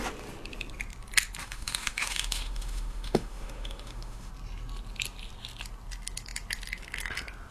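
Close-miked crackling and crunching of eggshell being cracked and peeled off a boiled fertilized egg (huozhuzi), with eating sounds mixed in: a string of small sharp cracks and clicks.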